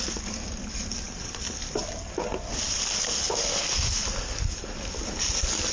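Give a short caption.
Mountain bike tyres rolling over a dry, leaf-covered dirt trail, with the bike rattling and clicking.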